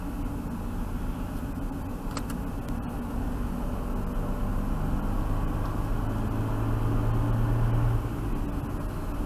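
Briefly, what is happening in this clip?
Dacia Duster driving at about 60–70 km/h, heard from inside the cabin: a steady engine hum under tyre and road noise.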